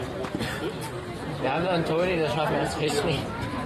Kurort Rathen, Fährstelle Niederrathen - Reaction Ferry / Gierseilfähre, crossing river Elbe
This ferry ideally operates without a motor, so it's pretty silent and has a good ecological footprint.
(Sony PCM D50, OKM2)
Rathen, Germany, September 2018